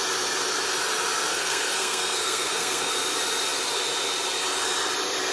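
Handheld electric hair dryer running steadily: an even rush of blown air with a faint steady whine.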